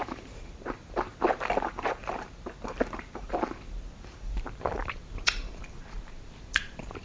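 Wet mouth noises of a sip of whisky being worked around the mouth and chewed: a run of small smacks and clicks, then a couple of sharper clicks later.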